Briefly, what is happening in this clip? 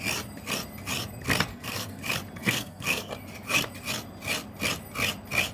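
Fresh coconut flesh being scraped out of a half shell on a serrated coconut grater (kurani).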